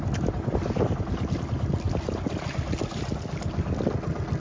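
Engine of an outrigger fishing boat running steadily with a rapid low pulse, with wind buffeting the microphone.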